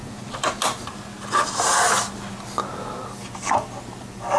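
Handling noise from a metal-cased bench multimeter being gripped and turned on a workbench: two sharp clicks just under a second in, a scraping rub about two seconds in as the case slides, then a light tick and two knocks near the end.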